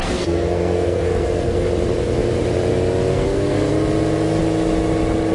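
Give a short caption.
Motorcycle engine running under way at a fairly steady speed, its pitch slowly drifting.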